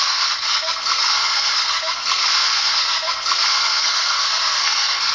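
P-SB7 spirit box sweeping through radio frequencies: a steady hiss of radio static broken by brief chopped fragments of broadcast sound, one of which the investigators take for the word "help".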